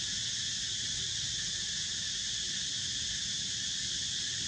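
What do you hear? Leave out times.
Steady, high-pitched chorus of insects, a continuous shrill drone that never breaks.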